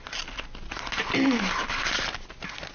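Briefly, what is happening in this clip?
Paper banknotes rustling and a plastic binder pocket crinkling as a stack of cash is pulled out and handled, in a quick irregular patter of rustles.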